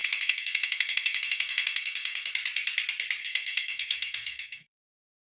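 Mountain-bike rear hub freewheeling: the pawls clicking rapidly, about a dozen clicks a second, easing slightly before cutting off abruptly about four and a half seconds in.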